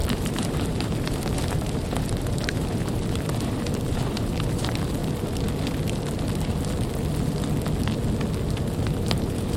Horní Jiřetín, Czechia - avalanche
sesouvajici se kaminky na hrane lomu
17 October 2018